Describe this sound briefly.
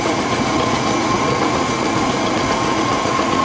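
Electric stand mixer running at a constant speed as it mixes cake batter, its motor giving a steady whine.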